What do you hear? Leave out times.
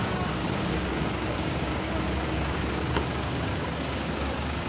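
Steady truck-yard noise: a truck engine running at idle.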